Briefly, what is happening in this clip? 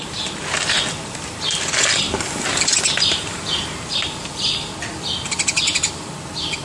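Animal calls.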